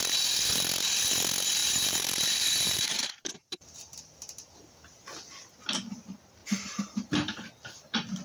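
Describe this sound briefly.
Corded electric jackhammer with a pipe-driver attachment hammering a 1 1/4-inch sand point well pipe down into the ground.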